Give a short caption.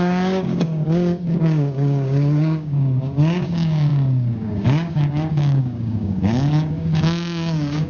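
Racing car engine revving hard on a dirt track, its pitch repeatedly climbing and dropping as the driver accelerates and lifts off for the turns.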